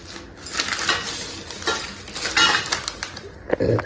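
Kitchen dishes and utensils clinking and knocking as they are handled, a scatter of separate knocks with the loudest coming shortly before the end.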